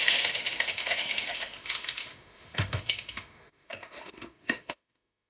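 Roasted peanuts pouring into the plastic bowl of a mini electric chopper, a dense rattling clatter that thins out over about two seconds. Then a dull knock as the emptied bowl is set down on the counter, and a few sharp plastic clicks as the chopper's motor lid is fitted.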